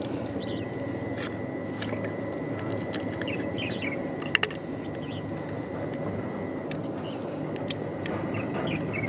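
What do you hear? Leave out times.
Birds chirping over a steady, thin, high tone, with small clicks as pearls are picked out of freshwater mussels and set down in an open shell.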